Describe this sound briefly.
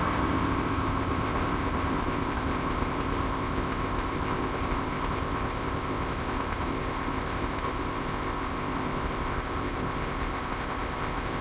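Royal Enfield Classic 350's 349 cc single-cylinder engine held flat out at its top speed of about 120 km/h, a steady unchanging drone under heavy wind rush. The needle will not climb any higher.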